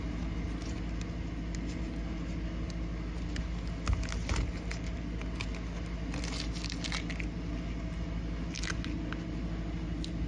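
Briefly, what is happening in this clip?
Blue painter's masking tape being peeled and torn off a speaker, crinkling and crackling in a few short bursts with scattered clicks in between. A steady low hum runs underneath.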